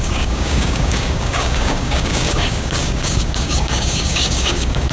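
Chalk writing on a blackboard: a string of short, irregular scratches and taps as the chalk forms letters.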